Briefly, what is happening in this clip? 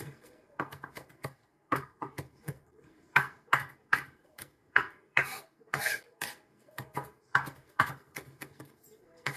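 Large kitchen knife chopping fresh parsley finely on a wooden cutting board.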